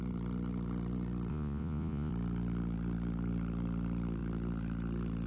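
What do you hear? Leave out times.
Honda CB1000R's inline-four engine idling steadily through a CS Racing full aftermarket exhaust.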